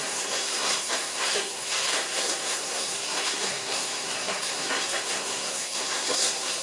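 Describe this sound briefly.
A small homemade robot toy rattling and clattering fast over a hard floor and against metal pots, with dense clicking and clinking.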